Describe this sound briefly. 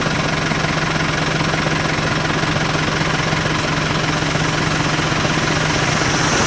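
Vehicle engine idling steadily, a low hum under an even wash of noise.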